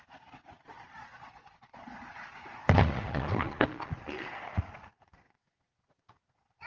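Aerial fireworks shell bursting: a sudden loud boom about two and a half seconds in that rumbles and echoes away over about two seconds, with a few sharper bangs inside it.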